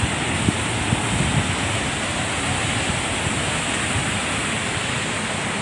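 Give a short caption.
Steady rushing of water pouring down a concrete dam spillway into the channel below, an even noise that holds at one level throughout.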